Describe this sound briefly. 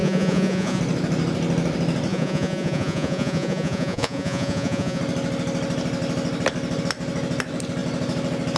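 Hatchet chopping a block of root wood on a stump.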